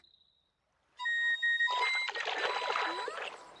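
A few short, high ocarina notes start about a second in, then about a second and a half of splashing water as fish gather in the stream.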